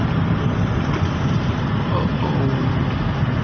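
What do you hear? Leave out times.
Steady road and engine noise of a car driving at highway speed, heard from inside the cabin.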